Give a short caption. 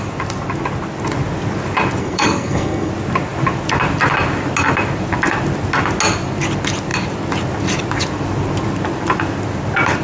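A metal spoon and small ceramic bowls clinking and knocking in short, irregular strikes, with scraping between them, as sauce ingredients are mixed and spooned between bowls.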